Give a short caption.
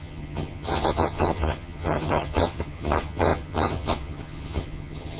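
Fingertip tapping and scratching the crisp, breadcrumb-coated crust of freshly baked pandesal rolls.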